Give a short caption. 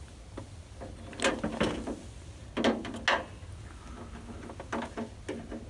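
Irregular clicks, knocks and fabric rustling close to the microphone, from handling while a screwdriver works on a plastic camp stove's base.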